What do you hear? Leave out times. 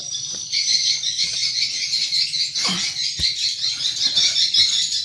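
Swiftlet calls: a dense, unbroken chatter of rapid high chirps filling the swiftlet house, with a few soft thumps of handling or footsteps.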